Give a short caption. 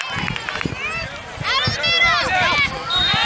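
Sideline spectators at a youth soccer match, shouting and calling out in several high, overlapping voices with no clear words.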